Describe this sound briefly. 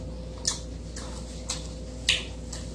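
A person chewing a mouthful of raw chicken breast with the mouth closed.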